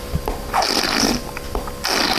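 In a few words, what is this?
breath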